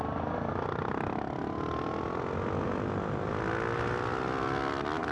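Motorcycle engine running on the move, its pitch climbing slowly as it accelerates and dipping near the end, over heavy wind rumble on the microphone.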